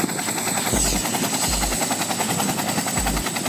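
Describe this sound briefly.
Agusta-Bell 212 military helicopter running on the ground.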